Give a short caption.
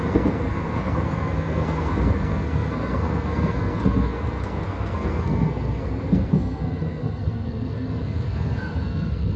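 A tram running on its rails, heard from inside the car: a steady rumble of wheels and running gear.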